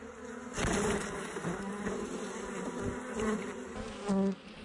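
A mass of honey bees buzzing close by as they cling to and crawl over a queen cage, a steady humming drone. A sharp knock about half a second in is the loudest sound.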